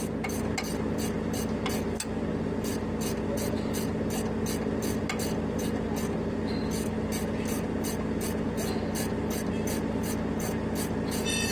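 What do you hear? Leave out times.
An engine idling steadily.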